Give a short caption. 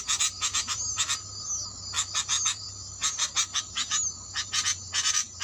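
Steady high-pitched insect chorus with a fainter steady lower tone.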